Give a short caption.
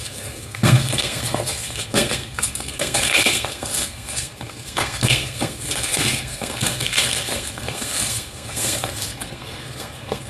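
Yellow-dyed gym chalk crushed and crumbled by hand: a soft powdery rustle broken by irregular sharp crunches as lumps give way.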